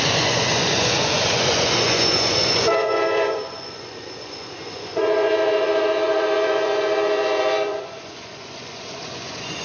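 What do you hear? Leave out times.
Double-stack container train's well cars rolling past with steady wheel and rail noise. After a break, a CSX diesel freight locomotive's multi-chime air horn sounds one long blast as the train approaches, and its engine and wheels rumble.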